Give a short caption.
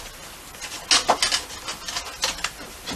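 A pan clinking and scraping against the racks inside a Masterbuilt electric smoker as it is slid under a meatloaf, in irregular light knocks.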